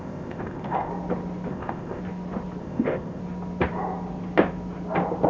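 A few sharp taps of rubber clogs on a tiled floor as a child hops, two of them clearest about three and a half and four and a half seconds in, over a steady low hum.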